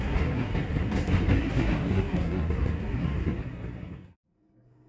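Train running on the rails: a loud rumble with the clickety-clack of wheels over rail joints, cutting off abruptly near the end and giving way to a much quieter steady noise.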